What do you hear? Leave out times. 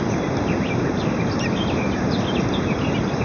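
Many short, high bird chirps scattered throughout over a steady background hiss.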